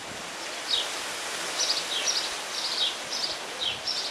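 Small birds chirping over a steady hiss: a dozen or so short, high chirps, some falling in pitch, coming two or three a second.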